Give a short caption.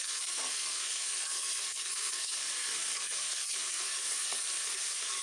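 Sliced onions frying in hot olive oil in a Cookeo multicooker's nonstick bowl on browning mode: a steady sizzling hiss with many small pops and crackles, while a wooden spoon stirs them.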